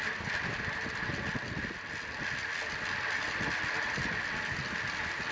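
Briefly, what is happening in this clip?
Wind rushing and buffeting over the microphone of a camera riding on a track bike at about 28 mph, with a steady high-pitched hum running through it.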